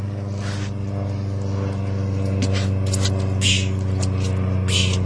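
A steady low hum like an idling motor, even in pitch throughout, with a few short hissing sounds over it in the second half.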